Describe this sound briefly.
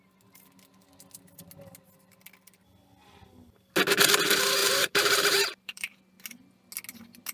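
A few sharp knocks and clicks.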